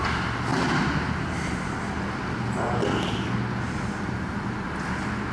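Two sharp thuds about two seconds apart over a steady low hum: grapplers' bodies hitting a gym mat during no-gi grappling.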